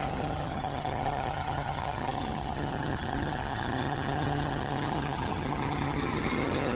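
Diesel engine of a cabover semi-truck tractor idling steadily close by, with a steady whine over the low engine hum. Near the end the low hum grows louder and a second steady tone joins it.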